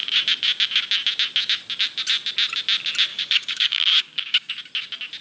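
Chorus of many frogs calling in a flooded rice paddy: a dense, rapid run of high-pitched croaks, dipping briefly about four seconds in.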